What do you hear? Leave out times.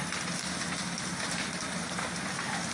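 A burning wooden house crackling, with many sharp pops scattered over a steady rushing noise.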